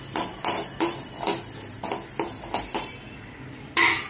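Spatula scraping and clinking against a metal kadhai while stirring coriander seeds being dry-roasted, the seeds rattling in the pan. The strokes come about three a second, pause briefly, and end with one longer scrape.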